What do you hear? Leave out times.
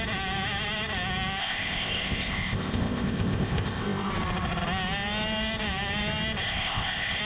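Two-stroke 125cc shifter kart engine at race speed, heard from the driver's seat.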